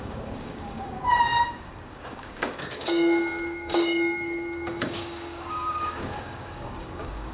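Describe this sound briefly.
Peter Witt streetcar rolling over curved track: a steady low rumble of wheels and running gear on the rails, broken by short squeals from the wheels on the curves.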